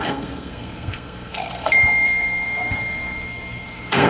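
A glass is knocked and rings with one clear, steady tone that slowly fades over about two seconds. Then a sparkling-wine cork pops loudly out of the bottle near the end.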